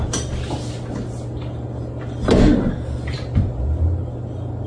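A few light handling clicks and one sharp knock about two and a half seconds in, over a low steady hum.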